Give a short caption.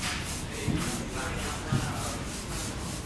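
Paint roller being worked over a wall in repeated rubbing strokes.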